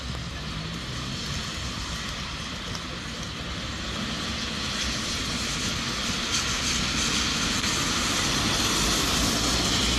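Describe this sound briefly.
Road traffic passing on wet asphalt: car tyres hissing on the wet surface over low engine noise, swelling as vehicles come closer.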